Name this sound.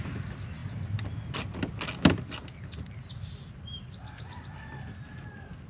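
ratchet wrench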